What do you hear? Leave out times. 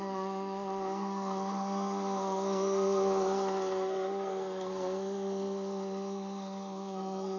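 Small compact tractor engine running at a steady speed while it works a rear implement across overgrown grass, growing louder and fainter as it drives nearer and farther away.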